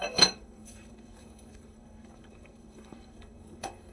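Silicone spatula stirring a thick sour-cream sauce in a nonstick skillet: soft scraping and squishing, with a sharp knock about half a second in and a light click near the end. A steady low hum runs underneath.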